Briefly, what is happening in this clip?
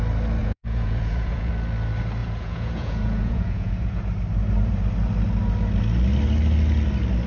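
Heavy diesel engine running steadily, its pitch shifting slightly now and then.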